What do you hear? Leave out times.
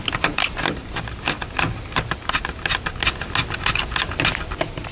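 Small screws being driven into a laptop's plastic bottom cover with a hand screwdriver.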